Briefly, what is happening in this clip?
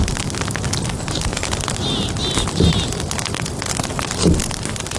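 A spruce grouse being skinned and plucked by hand: skin tearing and feathers rustling, many small crackles and ticks with a few heavier thumps. A small bird chirps faintly in short runs of two or three notes, several times.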